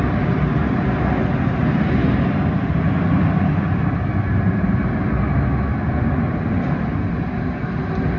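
Steady low rumble of a Boeing 747 freighter's jet engines as it rolls along the runway, with a faint whine above it.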